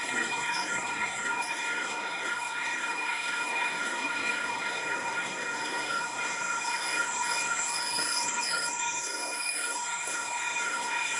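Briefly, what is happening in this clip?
GO Transit train of bilevel coaches rolling past, wheels running over the rails with a steady, high-pitched squeal held throughout.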